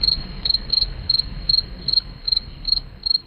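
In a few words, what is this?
cricket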